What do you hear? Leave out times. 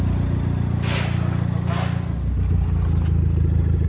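Ford Fiesta ST's 1.6-litre turbocharged four-cylinder through a newly fitted KMS Hurricane dual-tip exhaust, idling steadily. It is blipped a couple of times with a few sharp cracks early on.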